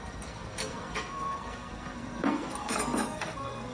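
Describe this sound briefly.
Steel hand wrench clinking against the bolts on the flange of a jet-engine combustor part: scattered light metal clinks.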